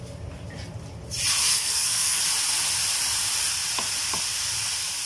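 A little water hits a hot frying pan of toasted desiccated coconut and spices, setting off a sudden sizzle about a second in that then carries on steadily as the water boils off. Two faint clicks come near the middle.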